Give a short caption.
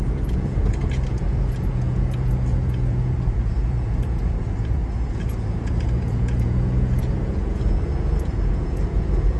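Car driving, with a steady low engine hum and tyre rumble. The engine note shifts up and down a few times as the car slows and speeds up, and there are light rattles and clicks throughout.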